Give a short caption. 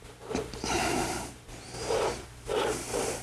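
A spoon clicking lightly against a small ramekin a few times, with soft scraping swishes as sticky cooked rice is spooned into it.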